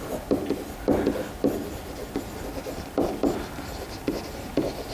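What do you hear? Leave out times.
Stylus writing on a tablet screen: a string of short, faint, irregular ticks and scratches as the letters are stroked out.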